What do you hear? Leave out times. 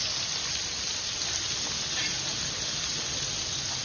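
Fish frying in hot oil, a steady sizzling hiss.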